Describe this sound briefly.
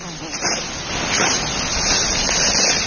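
An insect buzzing faintly in short on-and-off spells, with a few light clicks.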